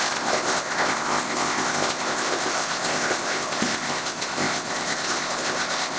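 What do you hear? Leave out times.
Crimped wire mesh production machinery running steadily: a loud, dense mechanical clatter that does not let up.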